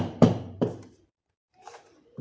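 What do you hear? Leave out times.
A stack of paper sheets being knocked and set down on a tabletop: a series of about seven sharp thumps.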